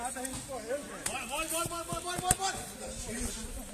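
Distant male voices calling out across a football pitch, with a few sharp knocks, the loudest about two and a half seconds in.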